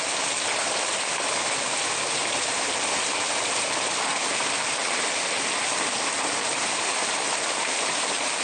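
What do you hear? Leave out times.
Heavy rain pouring steadily onto a road and puddled ground, a dense, even hiss that holds the same level throughout.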